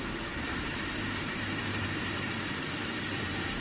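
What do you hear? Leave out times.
Very long freight train of open box wagons rolling steadily past, a continuous rumble of wheels on rails.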